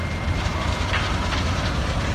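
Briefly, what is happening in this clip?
Large fire burning through a garage and oil-company building.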